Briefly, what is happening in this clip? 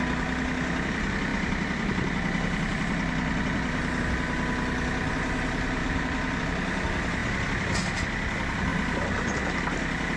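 Tractor engine running steadily at an even speed, driving a log splitter.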